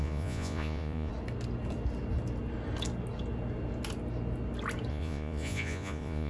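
Scattered small drips and splashes of water as a leather baseball glove is held and shifted underwater in a filled sink, over a steady low hum.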